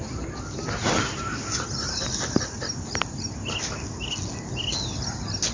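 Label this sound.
ambience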